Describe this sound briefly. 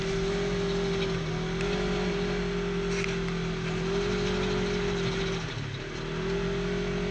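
Side-by-side UTV engine running at a steady cruise on a dirt trail, heard from inside the open cab, its drone dipping in pitch several times as the throttle eases and comes back on.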